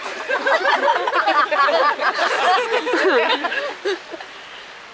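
A young woman babbling rapid nonsense syllables instead of real words, her voice jumping up and down in pitch. It stops about four seconds in.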